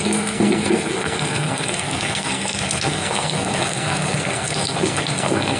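A nargis kebab deep-frying in hot oil, bubbling and sizzling steadily, with a few light knocks of a plastic slotted spatula against it and the pan.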